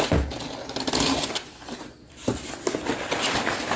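Brown kraft packing paper rustling and crinkling as a plant is pulled from a shipping box and unwrapped, with a thump near the start and a short lull around the middle.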